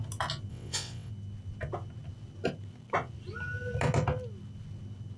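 Irregular sharp clicks and knocks of a laptop's plastic case and screws being handled as it is taken apart. A short pitched sound comes a little past the middle.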